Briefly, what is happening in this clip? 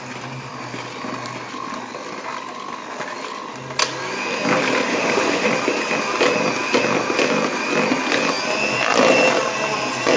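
Electric hand mixer running in a bowl of thick cake batter, mixing in cocoa powder.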